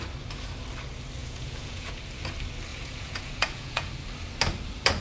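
Leafy greens sizzling and steaming in a pan on a gas stove as they cook down, a steady hiss. A utensil clicks against the pan a few times, more often near the end.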